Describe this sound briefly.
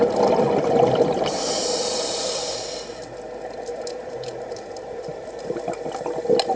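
Scuba diver breathing through a regulator underwater.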